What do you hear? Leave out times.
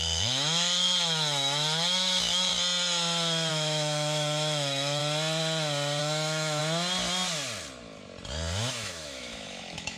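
Husqvarna 372XP two-stroke chainsaw bucking logs into rounds, running at full throttle with its engine note sagging and recovering as the chain bites.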